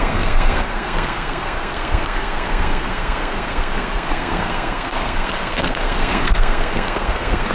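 Steady outdoor hiss of wind and rustling, with a few light clicks and scrapes of a metal spoon scooping yogurt onto a bowl.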